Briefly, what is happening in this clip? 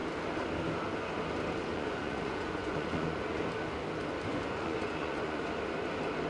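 Narrow-gauge diesel railcar under way, heard inside the driver's cab: steady engine and running noise of the wheels on the track.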